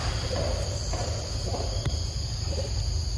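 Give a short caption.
A steady outdoor chorus of insects, several high chirring tones held without a break.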